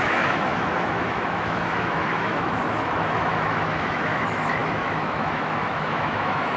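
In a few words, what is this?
jet engine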